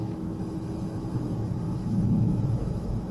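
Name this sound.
room tone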